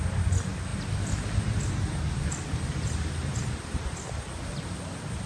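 Outdoor ambience: a steady low rumble with faint, short high chirps about twice a second.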